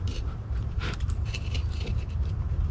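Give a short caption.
Fillet knife cutting into a sheepshead on a cleaning table: a run of small crunches and clicks as the blade works through scales, skin and bone.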